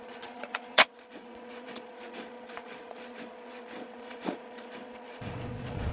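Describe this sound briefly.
A rolling pin rolling out pie dough on a countertop, with rapid clicks and rubbing.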